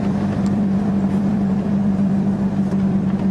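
Vehicle engine running steadily with road noise, heard from inside the cabin as a low, even drone.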